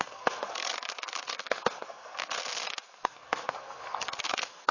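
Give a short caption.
Optimum 24-shot single-ignition firework barrage firing.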